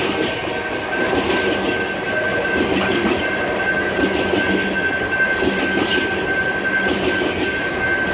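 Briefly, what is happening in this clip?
Empty coal cars of a freight train rolling past close by: a continuous rumble of steel wheels on rail with a regular clickety-clack as the trucks cross rail joints, and a steady high-pitched ring over it.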